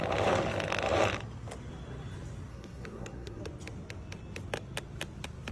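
A hand pressing and rubbing wet pineapple pulp through a plastic mesh strainer, a loud scraping swish that stops about one and a half seconds in. After it, a low steady rumble with a run of sharp clicks, about three a second near the end.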